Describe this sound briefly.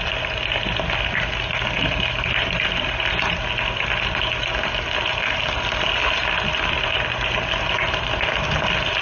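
Breaded chicken strips frying in shallow hot oil in a stainless steel pan: a steady sizzle with fine crackling as the pieces are turned over one by one with a fork.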